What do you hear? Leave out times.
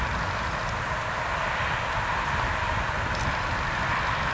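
Open-air field ambience.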